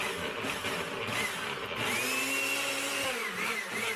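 Countertop blender running, mixing a protein shake, its motor pitch wavering and sliding up and down.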